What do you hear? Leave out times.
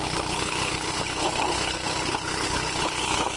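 1949 Bready walk-behind tractor's small gasoline engine running steadily and loudly under load as it pulls a disc harrow through the soil.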